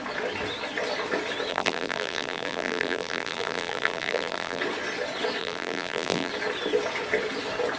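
Birds chirping in the background, with a dove cooing low, over faint rustling and a couple of small clicks as coconut fibre is pulled from the ficus roots.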